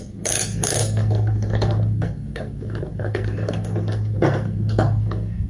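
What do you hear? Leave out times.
Cordless electric screwdriver running steadily as it backs out the Phillips screws of a Roomba s9's cleaning head housing.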